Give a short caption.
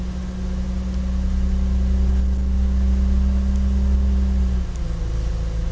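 Inside the carriage of a CAF Class 4000 diesel multiple unit under way: the underfloor diesel engine drones under power.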